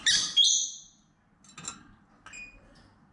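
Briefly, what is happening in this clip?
Peach-faced lovebirds calling in runs of short, sharp, high-pitched chirps.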